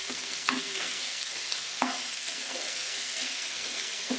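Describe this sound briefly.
Chopped vegetables sizzling in oil in a pan while being stir-fried with a slotted spatula: a steady hiss with irregular scrapes and taps of the spatula against the pan.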